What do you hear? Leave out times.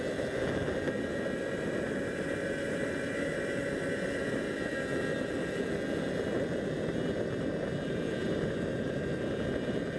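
Motor vehicle driving at a steady speed: a steady engine hum with a faint whine that shifts slightly in pitch early on, mixed with road and wind noise.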